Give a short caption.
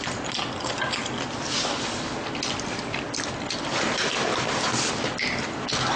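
A person chewing a mouthful of fried rice with spicy stir-fried pork, with irregular small wet mouth clicks and smacks.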